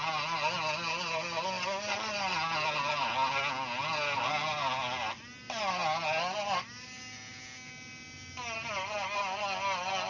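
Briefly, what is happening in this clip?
Small handheld rotary tool with a drum bit grinding the frayed edge of a carbon fibre panel: a high motor whine whose pitch wobbles constantly as the bit bites the edge.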